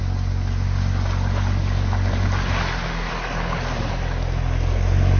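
ATV engine running as the quad crawls through boggy mud, getting louder as it approaches.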